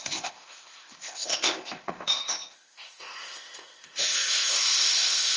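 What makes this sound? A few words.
sink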